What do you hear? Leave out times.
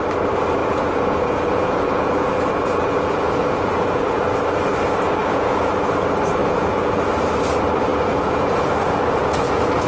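Inside a moving city bus, its drivetrain gives a steady hum with light rattles.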